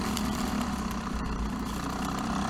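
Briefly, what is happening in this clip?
A Briggs & Stratton LO206 single-cylinder four-stroke kart engine at racing speed, heard on board the kart.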